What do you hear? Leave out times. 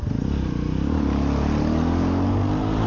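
Motorcycle engine heard from the rider's seat.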